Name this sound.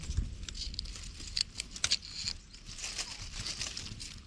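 dry leaves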